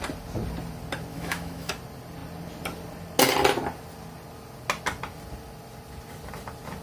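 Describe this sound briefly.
Scattered small clicks and knocks of hands and a screwdriver handling parts inside an opened plastic water-heater casing.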